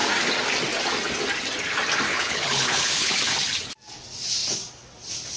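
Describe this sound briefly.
Water running from a tap into a plastic bucket.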